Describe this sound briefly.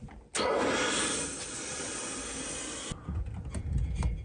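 Water hissing through the plumbing as the supply is turned back on and the water heater refills.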